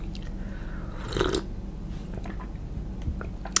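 One short, faint slurping sip from a mug, about one and a half seconds in, with a few tiny clicks around it.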